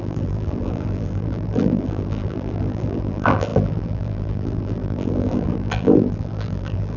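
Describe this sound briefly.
Wallpaper seam roller rubbing along a freshly double-cut grasscloth seam in three short passes, with a couple of light knocks before it and a steady low hum underneath.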